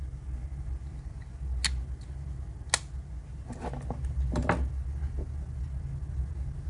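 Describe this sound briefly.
A steady low rumble.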